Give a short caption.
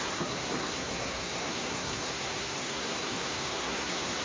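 Fast-flowing typhoon floodwater rushing down a street in a torrent: a steady, loud rush of churning water.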